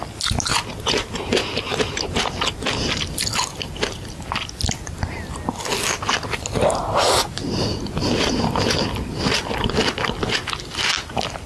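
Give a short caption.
Close-miked biting and chewing of raw tomato slices topped with whipped cream: a steady, irregular run of crisp, wet crunches and mouth sounds.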